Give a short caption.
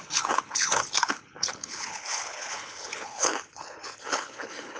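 Frozen mixed-berry ice coated in matcha powder crunching as it is bitten and chewed.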